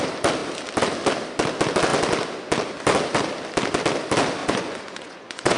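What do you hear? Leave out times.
Aerial fireworks going off in a dense, continuous barrage of rapid bangs and crackles.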